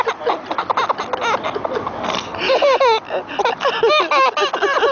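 A baby laughing in a string of short, high-pitched giggles.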